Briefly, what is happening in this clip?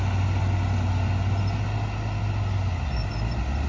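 Heavy diesel engine of earthmoving machinery running steadily under load, its pitch dropping and rising again a few times as it works.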